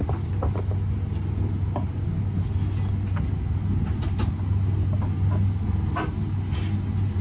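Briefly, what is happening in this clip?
Tableware being set down and handled on a wooden table: a string of light knocks and clicks from a lacquered box and small dishes, over a steady low hum.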